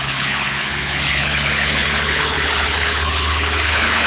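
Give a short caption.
A road vehicle passing on a snowy highway.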